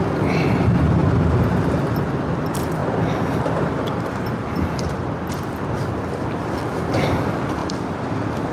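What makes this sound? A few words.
road traffic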